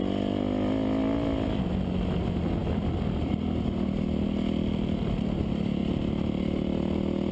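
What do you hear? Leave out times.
Dirt bike engine running hard under the rider. Its pitch climbs under acceleration and drops back sharply several times.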